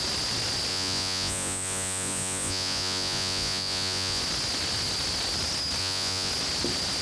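Steady hiss with a constant thin high-pitched whine; the whine jumps higher for about a second near the start, then drops back.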